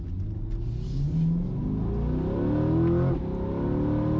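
C8 Corvette's 6.2-litre V8 accelerating hard in sport mode, heard from inside the cabin, rising steadily in pitch under load. The eight-speed dual-clutch gearbox makes two instant upshifts, one about three seconds in and another at the very end, each a sudden drop in revs before the engine climbs again.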